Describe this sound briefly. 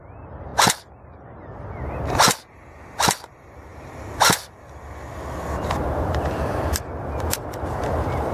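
Airsoft AK-pattern rifle firing semi-auto.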